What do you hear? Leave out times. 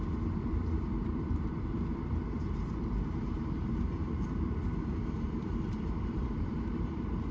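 Cabin noise of a Boeing 737-800 taxiing: a steady low rumble from its CFM56-7B engines at low thrust and the airframe rolling along the taxiway, even throughout.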